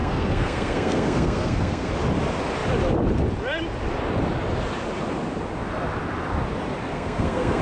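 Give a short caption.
Ocean surf breaking and surging against a rock ledge, loud and continuous with swelling waves, with wind buffeting the microphone.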